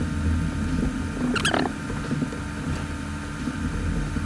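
Steady low machine hum, with light plastic clicks and one brief scrape about one and a half seconds in, as blue plastic opening picks are worked between a Samsung Galaxy S7 Edge's glass and frame.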